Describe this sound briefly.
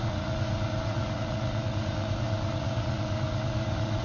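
Small petrol engine of a hot air balloon inflator fan running steadily at high speed, blowing cold air into the envelope.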